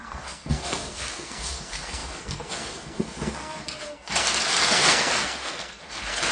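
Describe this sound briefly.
A cardboard shipping box being opened by hand and the crumpled brown packing paper inside it rustled and pulled about.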